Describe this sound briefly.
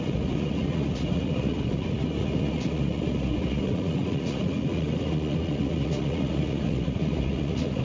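Steady cabin noise of an Airbus A320-200 in flight, the even rush of its jet engines and the airflow past the fuselage heard from a window seat.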